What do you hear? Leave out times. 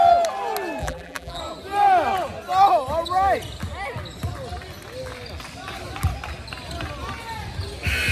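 Basketball game sounds on a hardwood gym court.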